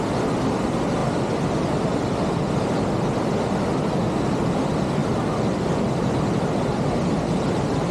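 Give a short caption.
Rushing whitewater of a mountain cascade and waterfalls.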